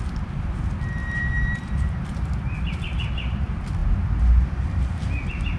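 White-winged doves pecking seed in a clay pot, giving scattered sharp clicks. A small bird chirps in two short runs, about two and a half seconds in and near the end, over a steady low rumble.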